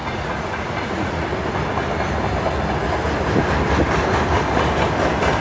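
2ES10 'Granit' electric locomotive hauling a freight train on its approach, a steady rolling rumble of wheels on rail that slowly grows louder. From about three and a half seconds in, a run of regular clicks joins it as the wheels cross rail joints.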